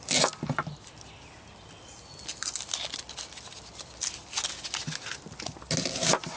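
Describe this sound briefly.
Scattered knocks, clicks and clinks of objects being handled, irregular and never settling into a rhythm, over a steady low outdoor hiss, with a few faint bird chirps.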